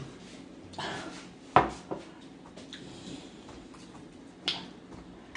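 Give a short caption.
Tableware clinking at a glass-topped dining table.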